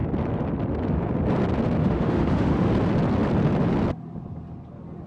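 Wind buffeting the microphone on a moving tour boat, loud and rushing, until it cuts off suddenly about three and a half seconds in. After that, the boat's engine runs with a steady low drone.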